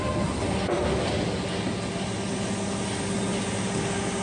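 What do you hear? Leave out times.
Cap injection moulding machine running through its cycles: a steady machine hum with a held tone that comes and goes.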